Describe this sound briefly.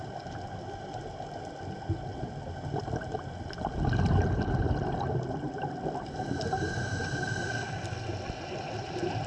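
A scuba diver breathing through a regulator underwater.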